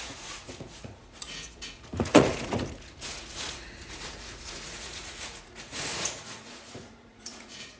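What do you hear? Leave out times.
Computer parts being handled around an open PC case.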